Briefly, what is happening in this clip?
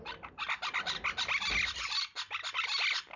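Monk parakeets chattering and squawking in rapid, harsh runs.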